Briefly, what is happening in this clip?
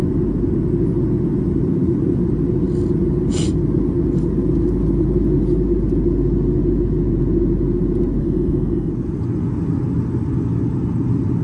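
Steady cabin noise of a Boeing 737-800 in cruise, heard inside the cabin beside the wing: a dense low rumble of engines and airflow.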